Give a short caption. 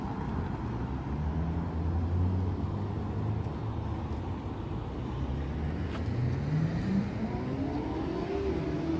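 Road traffic on a city street: passing vehicles swell and fade.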